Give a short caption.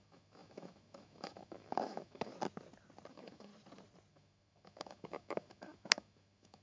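Handling noise from a phone being moved around on a selfie stick: irregular rustles, scrapes and knocks against the microphone.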